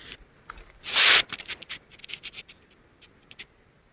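A quiet moment with no saw running: a short rustling swish about a second in, among faint scattered clicks and taps.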